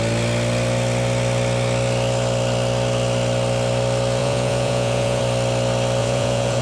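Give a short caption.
Stihl BR800X backpack blower's two-stroke engine idling.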